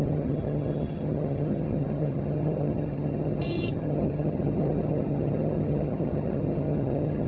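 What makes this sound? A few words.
motorcycle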